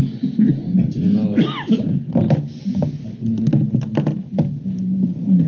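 Low, indistinct voices talking and laughing over one another, with a run of sharp clicks and knocks in the middle, as of things handled near the microphone.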